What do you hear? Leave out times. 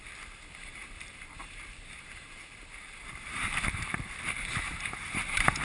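Skis sliding over snow with a steady swish.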